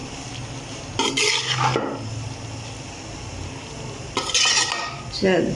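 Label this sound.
spatula stirring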